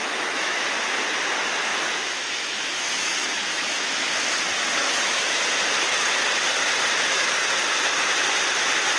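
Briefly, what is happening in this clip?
Steady rushing roar of Chinda Falls, a large waterfall.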